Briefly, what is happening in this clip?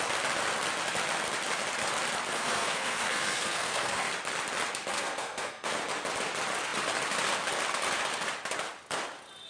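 Firecrackers going off in a rapid, continuous crackle of bangs.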